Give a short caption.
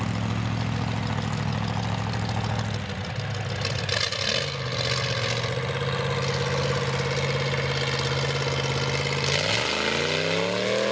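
Ford 460 big-block V8 mud truck engine on open headers, running under load at steady revs with a few brief drops in pitch.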